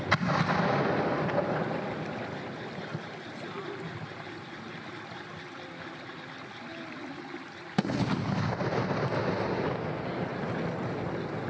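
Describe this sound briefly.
Aerial firework shells bursting high overhead.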